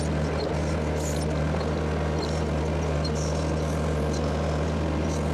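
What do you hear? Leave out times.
Case 1845C skid steer's diesel engine running steadily with an even low drone, driving the hydraulics of a John Deere Pro 900 backhoe attachment as its bucket digs out a tree stump.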